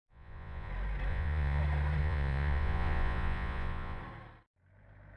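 Off-road 4x4's engine pulling under load as it drives up a steel car-trailer ramp, its note rising and holding for about a second before easing. After a short break near the end, an engine idles steadily.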